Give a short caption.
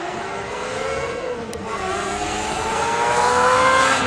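Ferrari 348's 3.4-litre V8 through a Kreissieg aftermarket exhaust, accelerating hard through the gears with a high howl.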